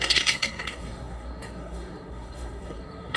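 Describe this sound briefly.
Angle grinder's wheel guard being handled and fitted over the spindle collar: light clinks and rattles.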